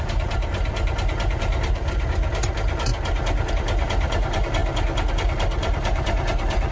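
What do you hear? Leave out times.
Humvee's V8 diesel engine running with a fast, steady rod knock, heard from inside the cab; the engine has almost no oil pressure.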